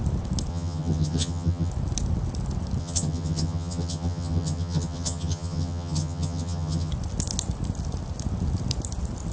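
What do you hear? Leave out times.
Wood campfire of split sticks burning, crackling with many irregular sharp pops and snaps over a steady low rumble.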